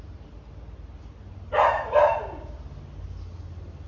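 A dog barking twice, half a second apart, the second bark falling in pitch, over a low steady hum.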